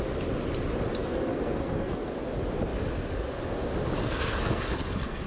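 Wind buffeting the microphone in a steady low rumble, with shallow surf washing in around the feet in a hissing rush about four seconds in.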